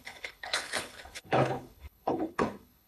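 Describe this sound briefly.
Skincare bottles and jars being picked up and set down on a wooden tray and vanity top.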